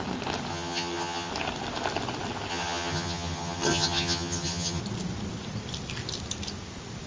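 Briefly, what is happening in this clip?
Vegetables sizzling faintly in an iron pot over charcoal.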